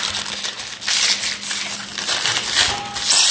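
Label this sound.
plastic wrapper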